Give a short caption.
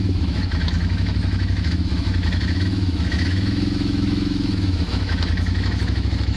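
ATV (quad bike) engine running close to the microphone as the machine climbs a rocky dirt track, its pitch rising and falling a little with the throttle.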